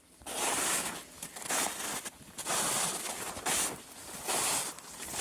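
Footsteps crunching through snow, about one step a second, each step a short rustling crunch.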